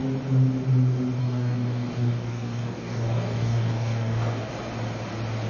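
A steady low mechanical drone with a few overtones, sinking slightly in pitch over the first two or three seconds, over a background hiss.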